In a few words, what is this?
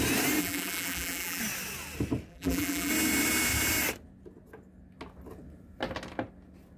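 power drill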